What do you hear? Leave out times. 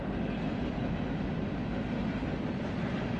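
BNSF freight train's cars rolling past a grade crossing at steady speed, a continuous noise of wheels running on the rails.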